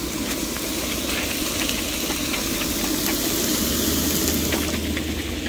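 Cambodian beef skewers sizzling on foil over a Coleman portable propane grill, a steady hiss with fine crackling.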